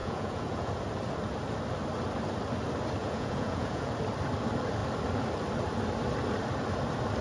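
Rain-swollen creek rushing over low rock ledges: a steady, full whitewater rush with a deep rumble underneath.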